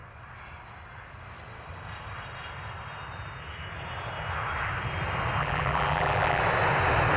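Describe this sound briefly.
Boeing 777F's GE90 jet engines: a faint whine on approach that slowly grows louder.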